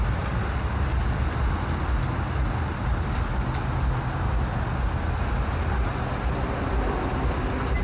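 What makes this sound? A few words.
vehicle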